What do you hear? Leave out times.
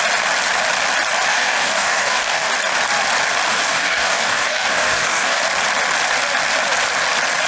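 Large stadium crowd applauding steadily, a dense even wash of clapping from a packed stand.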